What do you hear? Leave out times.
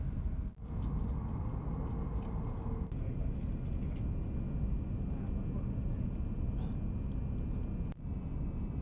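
Joetsu Shinkansen train running at speed, heard from inside the passenger cabin: a steady low rumble and rush of running noise with faint high whining tones.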